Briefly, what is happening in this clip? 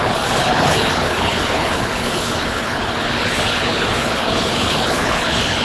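Japan Airlines Boeing 777-300ER's twin GE90-115B turbofans at takeoff thrust as the jet lifts off and climbs out: a steady jet roar that slowly fades as it moves away.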